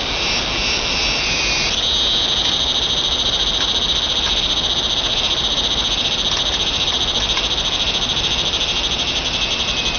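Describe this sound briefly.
Steady evening chorus of frogs and insects, a high continuous trilling.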